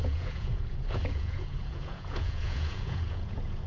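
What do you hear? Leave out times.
Wind buffeting the microphone with a heavy, fluttering rumble as a small sailing dinghy moves through chop, with water rushing and splashing along the hull.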